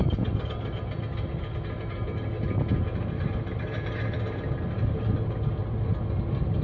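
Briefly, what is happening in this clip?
Steady low mechanical rumble with a droning hum from the container ship's engines as it passes at slow harbour speed.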